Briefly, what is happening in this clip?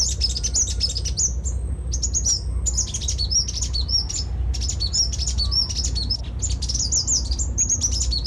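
Copper-throated sunbird calling.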